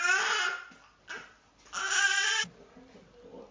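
A baby crying in two loud wails: one about a second long at the start, then a shorter one about one and a half seconds in.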